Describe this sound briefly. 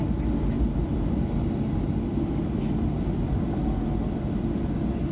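Cabin noise of a Boeing 737-800 rolling on the ground after landing: a steady low rumble from its CFM56-7B engines and wheels.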